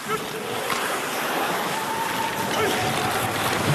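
Ice hockey arena ambience during play: a steady wash of crowd noise, with a few faint clicks of sticks and puck on the ice.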